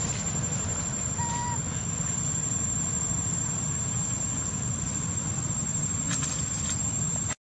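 A baby monkey gives two short squeaky coo calls, once near the start and again about a second in, over a steady low rumble and a constant high whine.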